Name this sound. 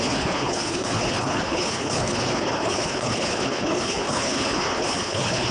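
forging hammer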